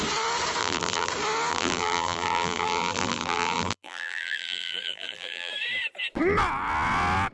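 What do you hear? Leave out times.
Riding lawn mower engine running hard under load, its pitch rising and falling, as the mower bogs in deep mud with its rear tire spinning. The sound breaks off abruptly at a few points.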